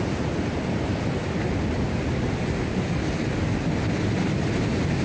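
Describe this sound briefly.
Ocean surf washing and breaking against a rocky shore, a steady rushing noise, with wind buffeting the microphone.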